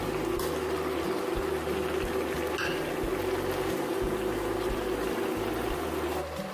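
Minced pork and amaranth simmering in a pan of liquid, bubbling and sizzling steadily, with a few light clicks of a spatula or bowl against the steel pan as eggs go in.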